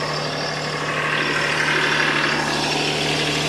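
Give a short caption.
TYM T264 compact tractor's diesel engine idling steadily.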